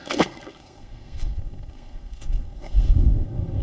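Wind buffeting the microphone with a low rumble that grows stronger about three seconds in, over faint water lapping at a rocky shoreline.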